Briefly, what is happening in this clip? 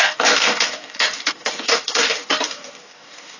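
One-handed quick-release bar clamps being released from a glued-up plywood panel and set down on a wooden workbench.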